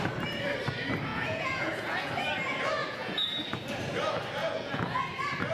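A basketball being dribbled, bouncing on a gym floor, amid the overlapping chatter of many voices echoing in a large gym hall.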